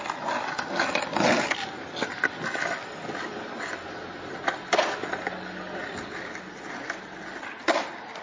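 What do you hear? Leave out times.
Skateboard wheels rolling over rough concrete, with occasional sharp clacks of the board.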